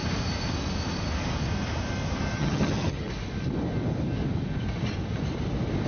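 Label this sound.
freight train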